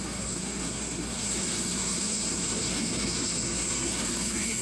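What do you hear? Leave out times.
Wood-Mizer band sawmill running steadily, its engine and band blade sawing a cedar log stood on end into thin round slices.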